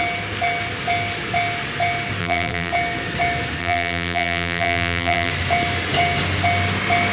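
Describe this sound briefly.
Diesel railcar running on the line, getting louder as it approaches.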